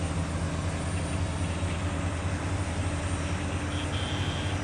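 Diesel engine of a Volvo heavy-haul truck running steadily under load as it pulls an over-dimensional trailer at crawling speed. A short high beep sounds about four seconds in.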